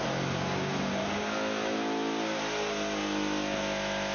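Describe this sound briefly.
Racing engine revving at high rpm, loud and steady.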